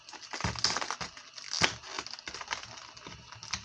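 Clear plastic lure packaging crinkling and crackling as it is handled, with a few sharper cracks, the loudest just under two seconds in.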